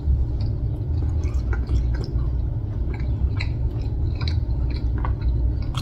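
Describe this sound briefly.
A person chewing a mouthful of pasta close up, with many small scattered mouth clicks over a low steady hum.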